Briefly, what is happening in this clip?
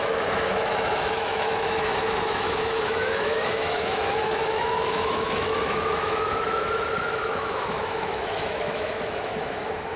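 A train moving at a railway station, with a steady droning tone throughout.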